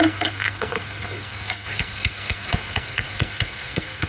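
Metal ladle clicking and scraping against a metal wok as minced garlic and shallots are stirred, sharp clicks coming several times a second over a faint hiss.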